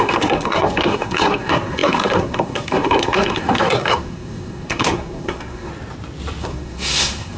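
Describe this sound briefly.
A ratchet clicking rapidly in short runs as a T40 Torx windshield hinge bolt is turned out, loose and easy to back off.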